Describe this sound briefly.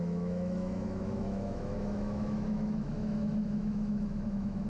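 BMW M3 race car's engine heard from inside the cockpit under full racing load.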